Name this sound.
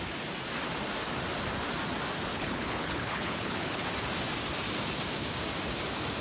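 ocean waves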